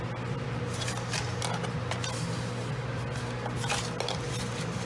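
Patterned paper being folded and creased along score lines by hand: soft rustling and crinkling, with a few sharper crackles about four seconds in.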